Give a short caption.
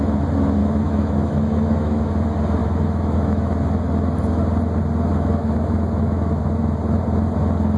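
Off-road vehicle engine revving.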